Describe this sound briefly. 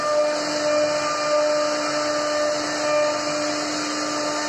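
CNC wood router carving a relief pattern into a wooden panel: its spindle runs with a steady whine and the bit cuts through the wood.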